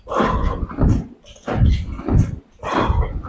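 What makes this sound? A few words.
breathing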